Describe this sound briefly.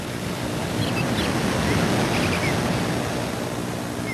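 Steady hiss with a low electrical hum from a security camera's audio recording, swelling and fading slowly, with faint, short high chirps scattered through it.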